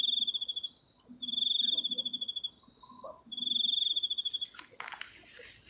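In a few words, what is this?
cricket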